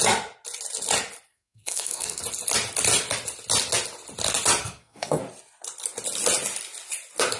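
Hands tearing and crinkling the wrapping of a sealed package: a run of irregular scratchy crackles with short pauses between them.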